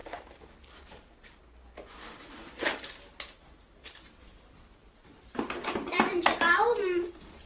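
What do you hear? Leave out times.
Clicks, knocks and rustles of a cardboard box and a bicycle lock being unpacked and handled. A child's voice comes in at intervals.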